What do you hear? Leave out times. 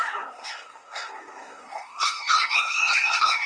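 Litter of three-week-old White Swiss Shepherd puppies whining and squealing, many short high cries that rise and fall and overlap one another.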